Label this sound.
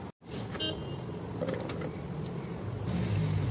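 food on plate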